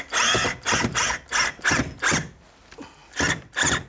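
Cordless drill/driver driving a screw into a wall cabinet, run in a series of short trigger bursts, with a pause about three seconds in before three more bursts.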